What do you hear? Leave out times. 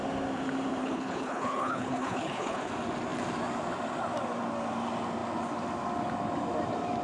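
Motorboat engine running steadily at speed, with rushing water and wind noise on the microphone. A few brief, high rising cries come from the people riding the towed tube.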